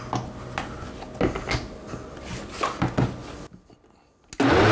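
A few light knocks and clicks of a plastic measuring cup and blender jar being handled, then near the end a Vitamix blender motor starts and runs steadily, blending a thick pepper-and-beet mash.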